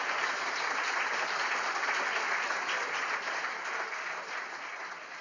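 Audience applauding, a dense patter of many hands clapping that holds steady and then fades out over the last couple of seconds.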